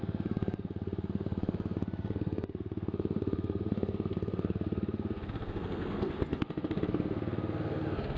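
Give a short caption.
Engine of a ride-on 1/8-scale model locomotive idling steadily.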